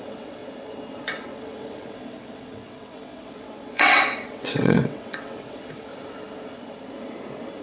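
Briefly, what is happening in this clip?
Single-pin picking of a pin tumbler challenge lock with a hook pick: a few sharp metallic clicks from the pick and pins in the keyway.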